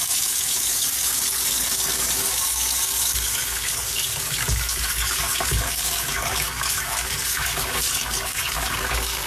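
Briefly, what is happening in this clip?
Kitchen tap running into a stainless steel sink while raw fish pieces are rinsed by hand in a plastic colander.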